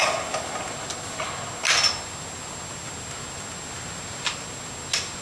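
A few short, sharp clicks and knocks from a Pilates Cadillac's spring-loaded push-through bar as it is pressed down and forward. The loudest comes about two seconds in. A faint steady hiss with a thin high tone runs underneath.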